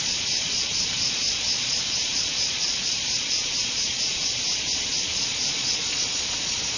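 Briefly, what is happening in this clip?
A steady, high-pitched insect chorus buzzing with a fast, even pulse.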